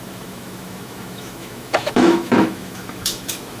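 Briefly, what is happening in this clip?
A knife blade scraping and shaving sagging support material off a 3D-printed PLA bearing race, in short, irregular scrapes.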